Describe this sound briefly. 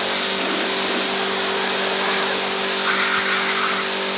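Pressure washer motor and pump running steadily.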